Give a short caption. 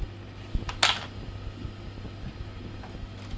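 Hands fitting a flat cable feed-through strip to a door frame.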